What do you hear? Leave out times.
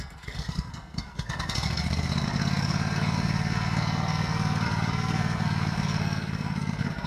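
Homemade karakat's 24 hp Lifan engine idling with a fast, even beat.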